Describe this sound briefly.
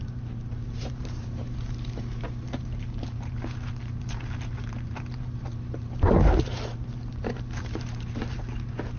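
Close-miked eating sounds: small crunches and clicks of gnawing a fried chicken drumstick, with thin plastic gloves crinkling, over a steady low hum.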